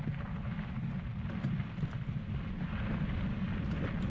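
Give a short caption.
Heavy wind buffeting and trail rumble on a mountain bike rider's camera microphone: a loud, steady low rumble, with the hiss and crunch of tyres rolling on a dry gravel trail and scattered sharp clicks and rattles from the bike.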